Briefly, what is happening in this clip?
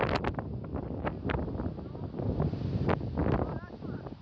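Wind blowing hard across a phone microphone, gusting unevenly, with faint children's voices in the background.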